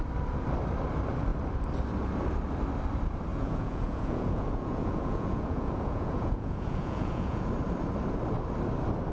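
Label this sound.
motorcycle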